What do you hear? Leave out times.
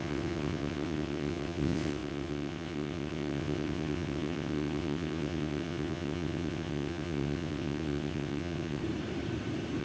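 Scania K380 bus's rear-mounted DC12 06 12-litre inline-six diesel engine running steadily.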